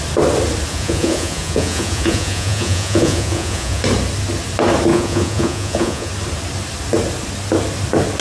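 Wooden spatula scraping and knocking against a nonstick wok as chopped onions and curry leaves are stirred in hot oil, at an irregular pace with the loudest knock about four and a half seconds in, over a faint sizzle of the frying onions.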